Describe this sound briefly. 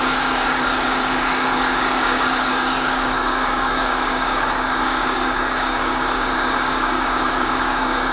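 Bench grinder motor running with a steady hum, while a steel plane iron is ground against the wheel to regrind its bevel, giving a hissing grind.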